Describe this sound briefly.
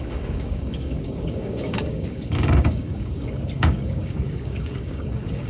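River water lapping and gurgling against the hull of an anchored boat.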